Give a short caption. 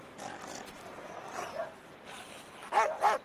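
A dog barking repeatedly in short groups of two or three barks.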